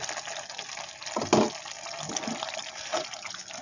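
Thick curry gravy with peas and paneer simmering and sizzling in a pan, stirred with a steel ladle. A few louder strokes of the ladle against the pan, the loudest about one and a half seconds in.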